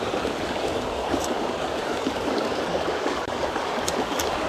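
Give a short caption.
Small stream flowing, a steady rush of water.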